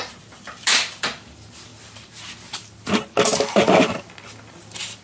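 A sharp click about half a second in, then a short run of clattering and knocking from about two and a half to three and a half seconds in: tools and parts being handled during golf-cart suspension work.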